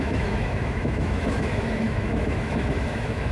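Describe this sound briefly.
Indian Pacific passenger train's stainless-steel carriages rolling steadily past, wheels clicking over the rail joints, with a few short high squeals from the wheels.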